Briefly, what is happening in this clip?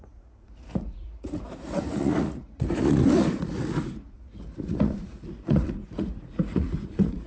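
Nike Air Huarache sneakers being handled close to the microphone: rustling of the shoe fabric and rubber, with several short dull knocks as the shoes are turned over and set down.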